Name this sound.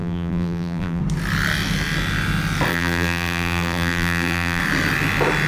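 hair clipper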